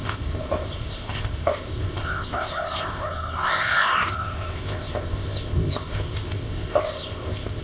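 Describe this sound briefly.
Scattered light clicks and knocks over a low steady rumble.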